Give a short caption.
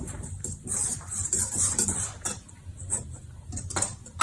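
Wire whisk stirring dry flour, salt and yeast in a stainless steel mixing bowl.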